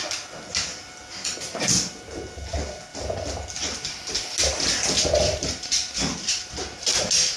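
A Dalmatian mouthing and chewing a hard treat-dispensing dog toy on a tiled floor, nosing at the biscuit crumbs spilled from it. The sound is a string of irregular soft mouth noises with scattered short knocks.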